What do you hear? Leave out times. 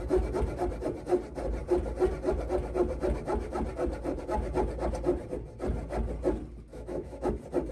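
A few light clicks and knocks of handling.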